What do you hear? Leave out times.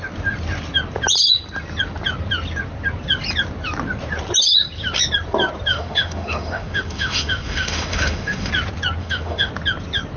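Caged pet birds calling.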